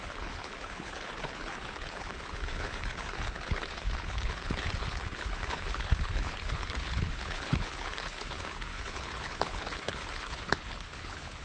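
Steady hiss of rain falling, with scattered sharp ticks of single drops and occasional low thumps.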